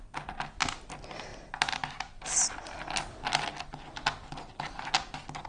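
Small wooden jigsaw puzzle pieces clicking on a wooden tabletop as they are turned over and pushed around by hand, in quick, irregular light clicks.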